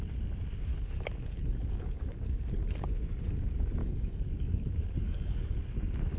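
Steady low wind buffeting on a helmet-mounted camera's microphone while riding a mountain bike along a dry dirt trail, with tyres rolling over dirt beneath it. A couple of sharp clicks or rattles come from the bike, about half a second in and again about two and a half seconds in.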